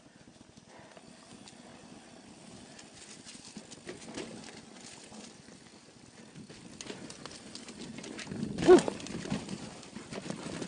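Polygon Siskiu T7 full-suspension mountain bike riding fast down a dirt trail: tyres on loose ground and the bike rattling and knocking over bumps, busier in the second half. There is one short, loud pitched sound about eight and a half seconds in.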